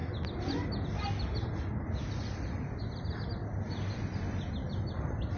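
Baby chicks peeping: rapid runs of short, high cheeps in clusters, over a steady low rumble.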